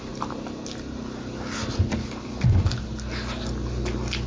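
A person chewing a mouthful of soft grilled banana, with faint wet mouth clicks. About two and a half seconds in there is a low thump, then a faint steady low hum.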